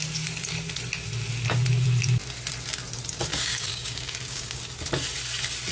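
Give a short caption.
Tuna patties sizzling and crackling as they pan-fry in a two-hole nonstick pan, with occasional scrapes and taps of a silicone spatula.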